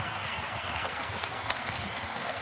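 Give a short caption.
Steady rush of flowing stream water.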